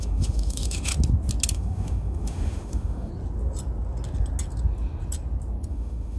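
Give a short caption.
Metal parts of an antique curling iron being handled and fitted together on a small steel anvil: scattered light clicks and clinks of metal on metal.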